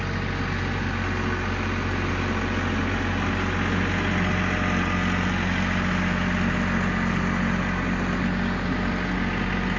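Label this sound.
tractor engine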